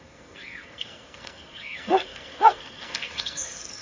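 A small animal giving short arching squeals: two faint ones early, then two loud cries about two seconds in, half a second apart. Thin high bird calls come in near the end.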